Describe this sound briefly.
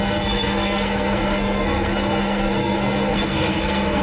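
Proxxon mini lathe running with a steady motor hum while its parting tool cuts into a spinning 304 stainless steel bar under oil.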